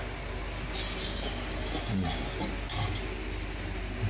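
Light splashing of water and a few sharp clicks in a stainless-steel bowl of live bait worms, with a soft hiss about a second in and the clicks near the end.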